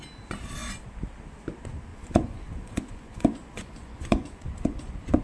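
Chinese cleaver chopping soaked dried shrimp on a bamboo cutting board: separate sharp knocks, about two a second, starting about two seconds in. A brief scrape comes about half a second in.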